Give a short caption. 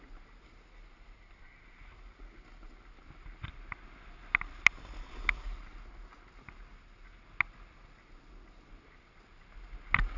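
Snowboard sliding and scraping over groomed corduroy snow: a steady hiss that swells louder several times, with sharp clicks and knocks scattered through it.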